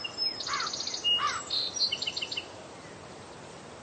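Birds calling: three arching calls about two-thirds of a second apart, with higher chirps and a short rapid trill over them, all stopping a little under three seconds in.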